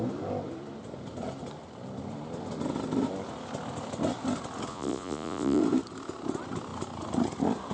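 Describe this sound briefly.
Enduro dirt bike engines revving in uneven bursts, the pitch sweeping up and down with each blip of the throttle as the bikes pick their way over a rough, steep trail.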